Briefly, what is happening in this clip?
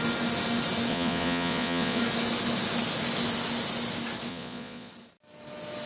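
Homag CNC router spindle cutting hardwood with a straight end mill: a steady high hiss of the cut over a faint spindle whine.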